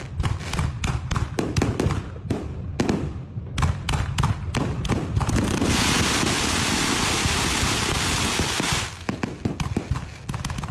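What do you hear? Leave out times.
Fireworks display: a continuous din of bangs and crackling from aerial shells and ground fountains.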